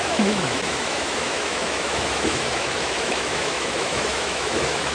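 Steady rush of flowing water from the stream at the dam, with a faint voice or two briefly in the background.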